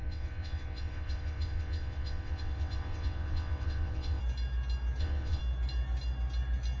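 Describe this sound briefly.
Diesel locomotive engine rumbling as the train approaches.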